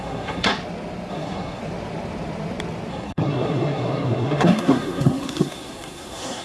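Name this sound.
frying pan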